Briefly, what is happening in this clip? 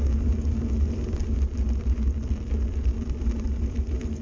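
Mountain bike rolling over a gravel forest road, heard from a bike-mounted camera: a steady low rumble from the tyres and the ride, with small scattered clicks and rattles.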